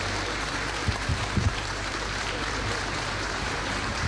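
Steady hiss of background noise with faint crowd murmur, and a few soft low thumps between one and two seconds in.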